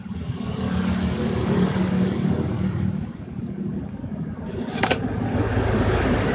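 Compressed air hissing steadily out of the opened drain valve at the bottom of a Mitsushi air compressor tank, blowing out the water that has collected inside. There is one sharp click about four and a half seconds in.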